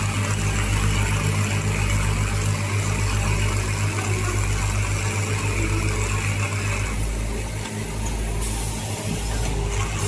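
Automatic breathing-filter assembly machine running: a steady low hum with a dense mechanical noise over it, without a break.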